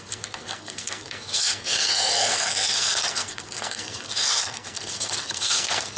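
A sawback US Air Force survival knife's blade slicing through sheets of paper in several rasping strokes, the longest about one and a half seconds in. This is a paper-cutting test of an edge the owner finds 'hairy' and not as sharp as the Mark I's.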